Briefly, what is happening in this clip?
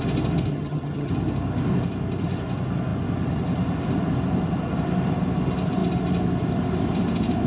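Route bus engine running as the bus drives, with road and cabin noise, heard from inside the bus.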